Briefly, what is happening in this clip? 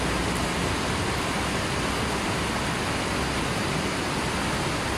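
River water rushing steadily over rocks and boulders, an even, unbroken rushing.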